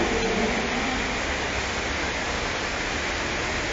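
Steady, even background hiss with no speech: recording noise or room tone.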